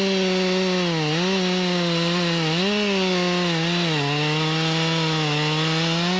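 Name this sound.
chainsaw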